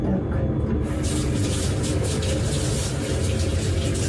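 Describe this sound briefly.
Kitchen tap running into the sink.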